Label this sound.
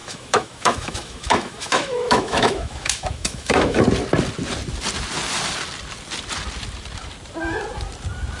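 knocks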